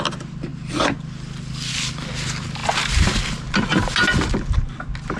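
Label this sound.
circular saw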